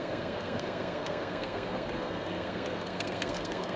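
Steady background hum and hiss, with a few faint light ticks as a small die-cast toy car is turned over in the fingers.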